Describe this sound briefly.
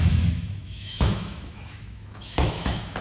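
Kicks and punches landing on handheld striking pads and focus mitts: a series of sharp thuds and slaps at uneven intervals.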